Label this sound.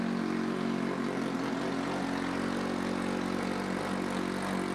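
motorcycle engine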